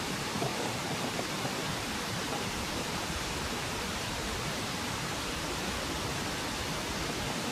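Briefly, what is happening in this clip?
Steady, even outdoor background hiss.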